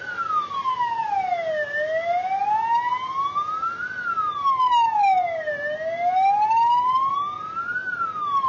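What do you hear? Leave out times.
Vehicle siren wailing.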